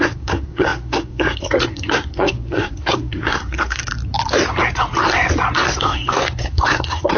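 Close-miked chewing of crunchy fried food: an even run of crisp crunches, about three or four a second, growing louder and busier about halfway through as a fresh bite goes in.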